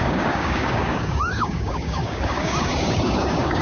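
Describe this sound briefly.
Small waves breaking and washing up a sandy beach.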